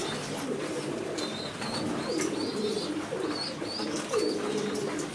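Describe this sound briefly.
A loft full of domestic pigeons cooing continuously, many birds overlapping, with scattered sharp clicks and runs of short high chirps over it.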